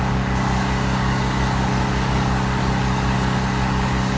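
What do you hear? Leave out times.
An engine idling steadily at an even, unchanging pitch.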